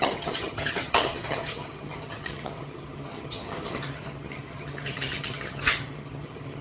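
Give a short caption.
A hollow plastic toy ball knocked and rolling on a tiled floor as a cat plays with it.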